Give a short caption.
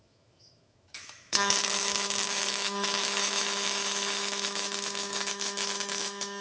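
MIG welding arc from a Miller Multimatic 255.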